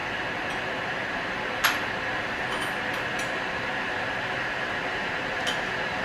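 A sharp porcelain clink about one and a half seconds in, then a few light ticks as a metal tea scoop knocks against a porcelain teapot while loose leaf tea is tipped in, over a steady fan-like hiss.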